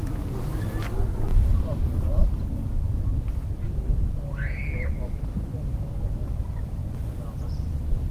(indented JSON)
{
  "title": "kramnitse, western camp",
  "date": "2010-09-10 11:33:00",
  "description": "at the western camp - silent out of season ambience - some distant crows, some sounds of kids jumping on the nearby trampolin, a group of newcomers joining on the meadow - some wind moves\ninternational sound scapes - social ambiences and topographic field recordings",
  "latitude": "54.71",
  "longitude": "11.26",
  "altitude": "1",
  "timezone": "Europe/Copenhagen"
}